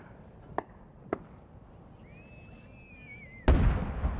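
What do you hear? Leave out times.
Fireworks.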